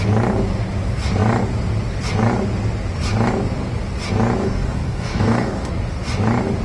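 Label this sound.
truck engine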